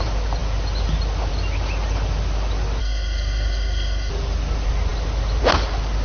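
Golf club striking a ball off the tee: a single sharp crack about two-thirds of the way in.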